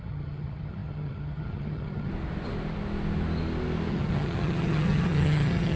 Gongkou St., Banqiao Dist. - Small alley
Walking through the market, Small alley
Please turn up the volume a little. Binaural recordings, Sony PCM D100+ Soundman OKM II